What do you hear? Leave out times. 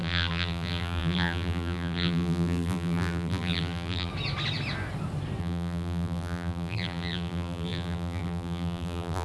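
Birds chirping and calling repeatedly in short, quick notes, with a steady low hum underneath.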